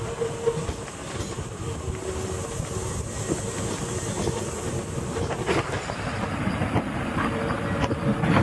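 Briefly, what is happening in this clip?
Hankyu 3000-series electric train pulling in close along the station platform, its wheels clicking over the rail joints, over a steady rolling rumble and a steady hum.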